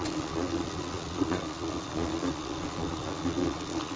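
Pot of soup at a rolling boil, bubbling faintly with small pops, over a steady low hum.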